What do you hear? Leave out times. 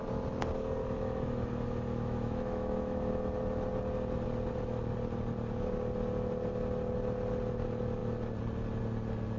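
Yamaha R7's parallel-twin engine through a TOCE full-system exhaust, running at a steady engine speed under way.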